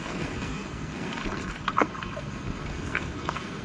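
Steady wind and water noise around a kayak sitting on a lake. There is a sharp tap about two seconds in and a fainter one about a second later.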